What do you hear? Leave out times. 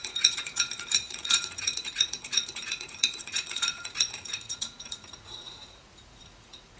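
A thin metal stirrer clinking rapidly against the inside of a drinking glass of lemonade and ice as it is stirred, the glass ringing with each strike. A few single clinks come first.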